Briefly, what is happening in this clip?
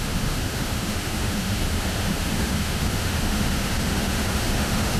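Small jungle waterfall pouring down a rock face into a pool.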